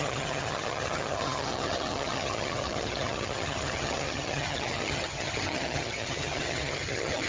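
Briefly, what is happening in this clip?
Small sea waves washing against rocks and sand on a rocky shore, with wind gusting on the microphone.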